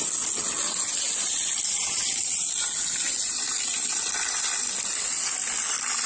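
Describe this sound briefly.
Water gushing steadily from a pipe used to water the garden plants: an even, unbroken rush.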